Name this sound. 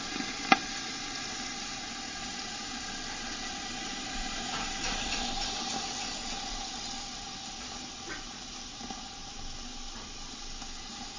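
frying food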